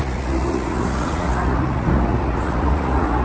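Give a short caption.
Busy city street ambience: road traffic running past.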